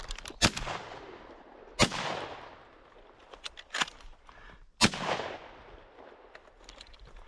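Shotgun shots at flying ducks: three loud shots about a second, one and a half and four and a half seconds in, each followed by a long rolling echo, with several fainter, shorter shots between them.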